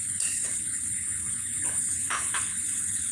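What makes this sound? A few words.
cooking tongs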